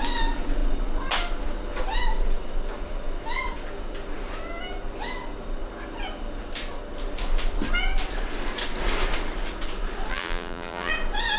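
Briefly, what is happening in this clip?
Longhaired house cats meowing repeatedly at the food pouch held over them, begging for food.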